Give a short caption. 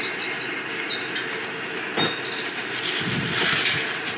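Rummaging inside a steel oil-drum pitfire kiln.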